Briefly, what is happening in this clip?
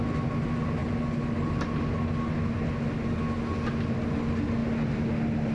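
Inside the cabin of an intercity diesel bus cruising on a wet highway: a steady engine drone with tyres hissing on the wet road.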